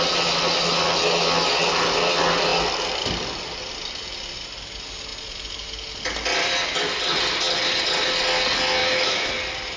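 Sanding the paint on a car body's roof, a continuous harsh rasping with a low hum under it at first. The rasping eases about three seconds in and comes back strongly a few seconds later.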